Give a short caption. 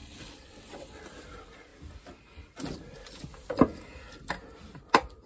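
Scattered, irregular knocks and clicks of hard objects being handled.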